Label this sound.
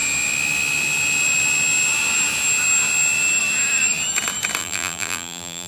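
model aircraft motor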